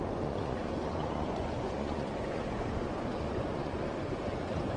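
Steady rushing of a river, with water spilling over a low weir.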